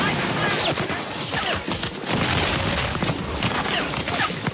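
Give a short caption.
Dense machine-gun and rifle fire, rapid irregular cracks and impacts packed close together, with men shouting.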